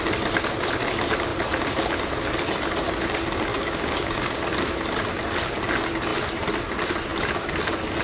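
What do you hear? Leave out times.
A team of Boston Dynamics SpotPower quadruped robots walking in harness while hauling a box truck: a rapid, continuous clatter of many robot feet and joints, over a steady electric motor whine.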